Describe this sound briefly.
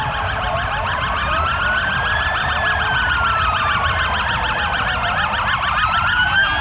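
Several police-vehicle sirens sounding together.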